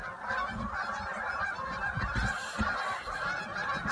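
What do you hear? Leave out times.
A distant flock of geese honking, many faint overlapping calls running on without a break.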